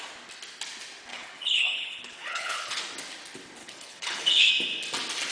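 A Pomeranian, a beagle and a cat jostling on a wooden floor: paws and claws tapping and knocking, with short animal cries about one, two and four seconds in.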